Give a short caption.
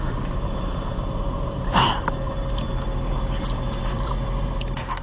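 Nissan GT-R's twin-turbo V6 idling steadily, a low even hum.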